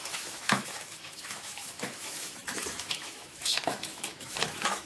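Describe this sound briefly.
Wet squelching and smacking of a plastic-gloved hand kneading thick yogurt-and-spice marinade into whole raw chickens in a bowl, in irregular squelches with a few sharper smacks.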